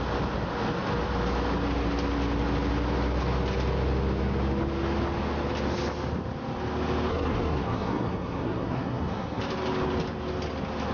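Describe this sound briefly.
Leyland Olympian three-axle double-decker bus's diesel engine heard on board, its pitch climbing and dropping back several times as it changes up through the gears while the bus picks up speed, over steady road and wind noise.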